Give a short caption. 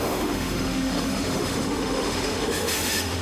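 Diesel freight locomotives passing close by under power: a loud, steady low engine drone with the rumble of wheels on rail.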